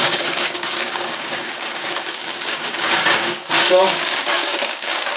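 Plastic packet of dried instant noodles crinkling and crackling in the hands as the noodle block inside is crushed into pieces.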